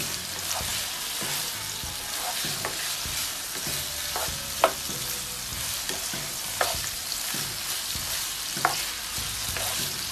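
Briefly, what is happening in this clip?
Pork pieces sizzling steadily as they fry in oil in a nonstick frying pan, stirred with a spatula that clicks and scrapes against the pan now and then.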